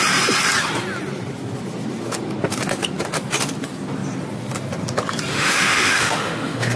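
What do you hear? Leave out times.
Matte black vinyl wrap film rustling and crackling as it is stretched and pressed by hand over a scooter's front panel.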